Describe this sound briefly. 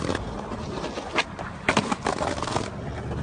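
A skateboard rolling on pavement, its wheels making a low rumble, with a series of sharp pops and clacks as the tail snaps down and the board lands during flatground flip tricks.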